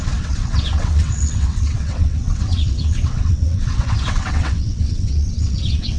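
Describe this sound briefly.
Small birds chirping.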